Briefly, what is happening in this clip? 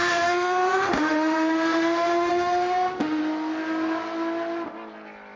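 Rally cars driven flat out on a tarmac stage, several in turn. Each engine climbs in revs and drops in pitch at each upshift.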